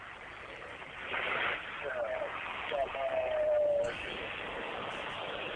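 A faint, muffled voice over a steady hiss, with a longer held sound near the middle; the sound is dull, as through a radio or a secondary audio feed.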